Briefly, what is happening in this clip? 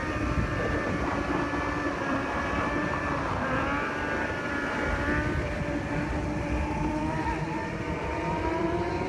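Sport motorcycle engines running and revving as the riders hold wheelies, several engine notes rising and falling in pitch over one another. Heavy wind rumble on the microphone of the moving chase vehicle.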